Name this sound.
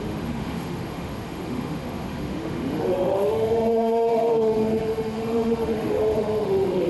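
chanting voice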